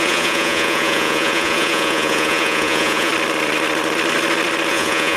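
Two-stroke string trimmer engine idling steadily. The idle is set just high enough that the clutch begins to turn the line head slowly.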